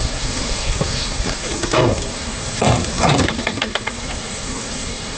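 A hooked fish landed by hand: a splash about one and a half seconds in, then a quick flurry of splashes and slaps as it thrashes while being pulled from the water.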